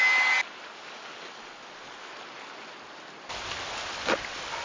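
A small electric motor runs with a high whine and cuts off suddenly about half a second in. After a few seconds of faint hiss, sea waves and wind come in, with one sharp knock soon after.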